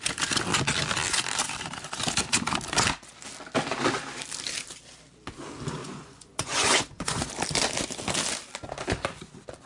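Foil wrappers of 2017 Topps Fire baseball card packs crinkling as the packs are pulled from the hobby box and stacked, in several bursts with short pauses between.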